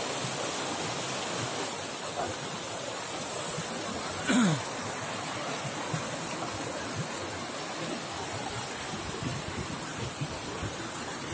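Mountain stream rushing over rocks: a steady, even rush of water. About four and a half seconds in there is one brief, louder sound that falls in pitch.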